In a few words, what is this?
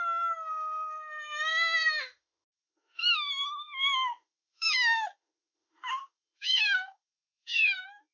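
cat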